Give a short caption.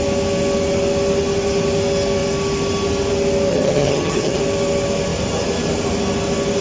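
Factory woodworking machinery running with a steady mechanical drone.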